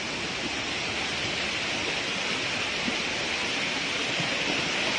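A torrent of floodwater, from a burst water main, rushing down a street: a steady, loud rush of water.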